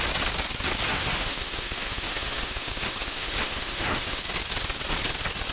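Loud crackling static with irregular sharp pops and clicks over a steady hiss, a distorted glitch-noise effect.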